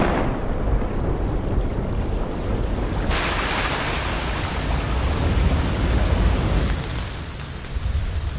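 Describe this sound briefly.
Heavy rain with thunder, over a deep rumble.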